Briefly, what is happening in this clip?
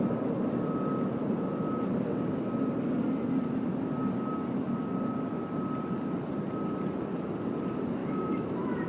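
A steady mechanical drone with a thin, constant high whine above it, holding level throughout.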